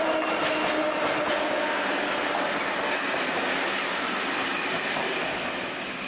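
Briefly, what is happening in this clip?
CFL Série 2000 electric multiple unit passing by on the track.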